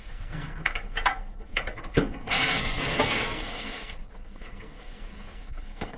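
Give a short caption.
Cordless drill/driver spinning out screws from the sheet-metal front cover of a tankless water heater.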